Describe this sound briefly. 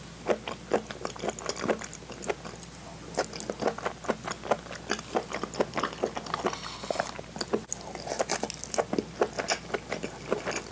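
Close-miked chewing and mouth sounds of someone eating cheese-filled hamburg steak, potato salad and rice, with many short sharp clicks.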